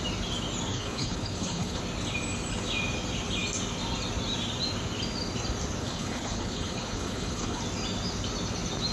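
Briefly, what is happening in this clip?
A dense chorus of chirping birds and insects, many short calls overlapping, over a steady low hum.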